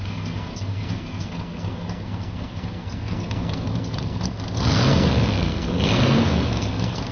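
Fuel-injected Chevrolet V8 of a 1956 Corvette SR-2 race car idling with a steady beat, then revved in two swells, about five seconds in and again near the end.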